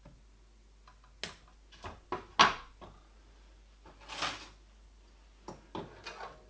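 Small wire cutters trimming the excess stripped end off a thin motor wire: a few sharp clicks and snips, the loudest about two and a half seconds in, then a brief rustle and a few more light taps as the tool is handled and put down.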